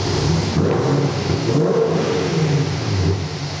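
Sixth-generation Chevrolet Camaro's cammed V8 idling, then revved once: the pitch rises about one and a half seconds in and settles back to idle about a second later.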